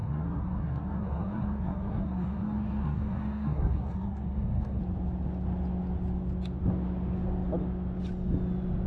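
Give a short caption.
Boat motor humming steadily at one constant pitch, with water and wind noise around it and a few faint clicks.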